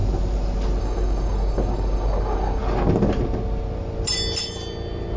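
A Toden Arakawa Line tram's passenger door sliding shut, heard from inside the car over a steady electrical hum, with two short high-pitched beeps a little after three and a half seconds in.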